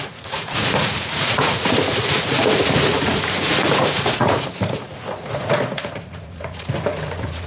Bunyi no.8 buang sampah
trowing garbage ambience
garbage, sandyrb, rubbish, cleaner